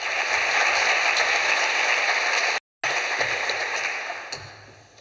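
Audience applauding, cutting in abruptly, dropping out for an instant about three seconds in, then fading away near the end.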